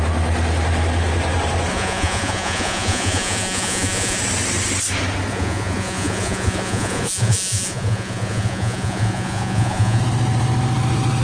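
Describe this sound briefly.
Metra MP36PH-3C locomotive's EMD 645 diesel prime mover notching up under load as it shoves a commuter train away.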